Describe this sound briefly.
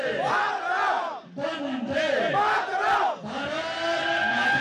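A man shouting slogans into a microphone over a loudspeaker PA, with a crowd shouting along. The shouts are long and drawn out.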